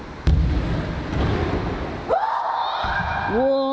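A BMX bike lands with a sharp bang on a ramp about half a second in, followed by the low rumble of its tyres rolling out. From about two seconds in, riders give long, drawn-out cheering shouts.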